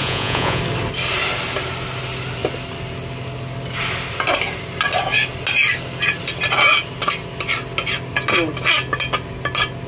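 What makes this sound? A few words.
sizzling food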